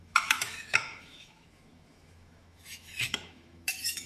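Metal serving spoon and slotted spatula clinking and scraping against a glass baking dish and a ceramic plate while a portion of fish and tomatoes is served: a few clusters of light clinks, near the start and again about three and four seconds in.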